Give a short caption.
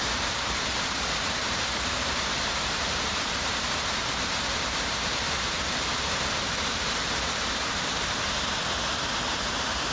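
Water pouring over a dam's weir wall into a pool: a loud, steady rush.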